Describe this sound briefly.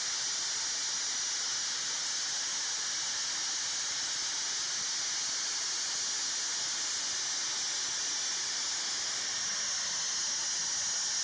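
A-10 Thunderbolt II's TF34 turbofan engines running at idle: a steady high-pitched whine over a rushing hiss.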